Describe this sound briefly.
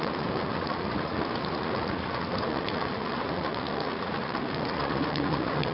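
Steady rain falling during a thunderstorm.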